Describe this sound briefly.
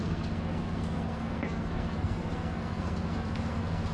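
A motor or engine running steadily with a low hum.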